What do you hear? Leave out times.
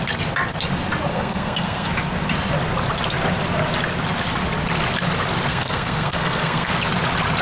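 Battered chicken deep-frying in hot oil: a steady, dense crackling sizzle over a low hum.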